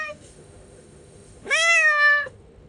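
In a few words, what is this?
cat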